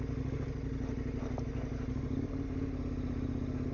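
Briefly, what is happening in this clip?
KTM 1090 Adventure R's V-twin engine running at steady revs while riding.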